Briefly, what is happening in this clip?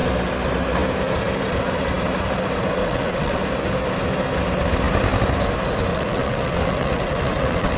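Diesel engines of a farm tractor and a JCB 3DX backhoe loader running steadily at low revs.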